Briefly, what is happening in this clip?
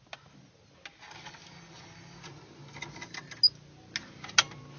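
A slot-loading car CD head unit taking in a disc: scattered clicks and knocks of handling.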